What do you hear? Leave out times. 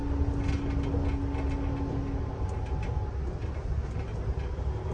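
Interior running noise of a Nippori-Toneri Liner, a rubber-tyred automated guideway train, travelling along its concrete guideway: a steady low rumble with light clicks here and there.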